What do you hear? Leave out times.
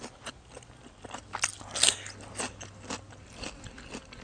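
Close-miked eating: wet chewing of stuffed squid, broken by irregular sharp crunches as raw vegetable is bitten.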